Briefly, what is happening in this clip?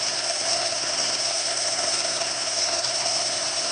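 A Bridgeport milling machine's 0.625-inch end mill at about 700 RPM cutting a full-depth, full-width slot in a block of aluminum. This first pass is the heaviest. It is a steady cutting noise with a high whine over it.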